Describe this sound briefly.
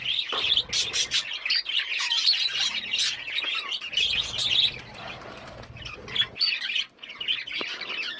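Several budgerigars chirping and warbling in a continuous busy chatter.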